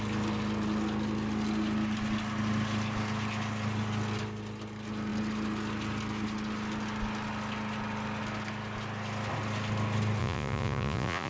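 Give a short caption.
Ztrust wood chipper-shredder with a 420cc, 13 hp single-cylinder petrol engine running at speed while chipping branches, with continuous crackling and splintering of wood in the cutters.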